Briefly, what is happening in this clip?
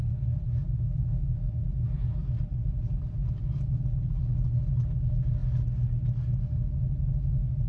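Steady low rumble of a ropeway gondola cabin travelling along its cable, with a faint steady hum and a few light knocks.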